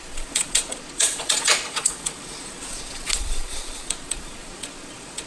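Hand socket ratchet clicking in short, uneven runs of clicks as the exhaust rocker arm's adjusting nut on a Chevy 307 small block is snugged down during hydraulic-lifter valve adjustment.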